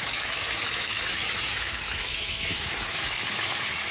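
Raw marinated chicken pieces frying in hot oil in a pan, a loud steady sizzle as they are shallow-fried to brown lightly.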